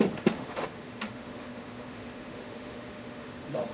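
Refrigerator running with a steady low hum, with a few sharp knocks in the first second.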